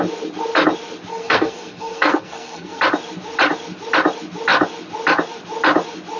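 Printer printing: a steady hum with a regular sharp stroke about one and a half times a second, as the print head makes pass after pass.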